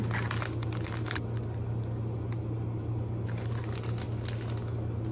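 Light crinkling and small handling clicks in two short spells, over a steady low hum.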